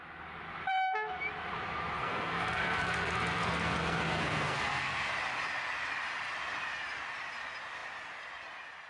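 Train horn giving a short two-note blast about half a second in, followed by the rushing noise of the train passing, swelling for a few seconds and then slowly dying away.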